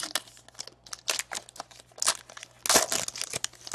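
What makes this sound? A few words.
foil wrapper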